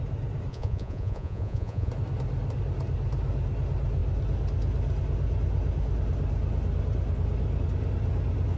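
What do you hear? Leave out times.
Semi-truck cab interior at road speed.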